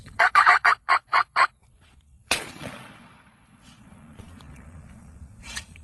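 Wild turkey gobbling: a quick run of about six loud notes, lasting just over a second. About two seconds in comes a single sharp bang that dies away over about a second.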